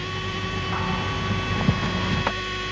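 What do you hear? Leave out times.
A steady motor-like hum with several even pitches.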